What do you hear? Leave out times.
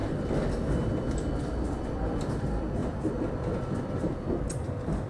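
Tram running along its track, heard from inside the passenger cabin: a steady rumble of wheels on rail with a few short clicks.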